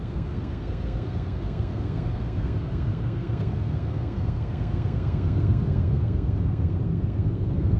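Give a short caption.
Automatic tunnel car wash running, heard from inside the car's closed cabin.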